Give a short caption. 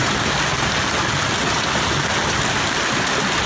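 Heavy hail falling: a dense, steady hiss of hailstones hitting the street, lawns and parked cars, with scattered sharper clicks of single stones striking.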